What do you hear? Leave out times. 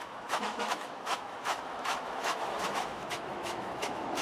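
Road traffic passing, swelling and fading, with a low engine hum.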